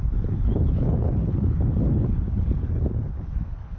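Wind buffeting the camera's microphone: a loud, low rumble that gusts strongest over the first two seconds and eases toward the end.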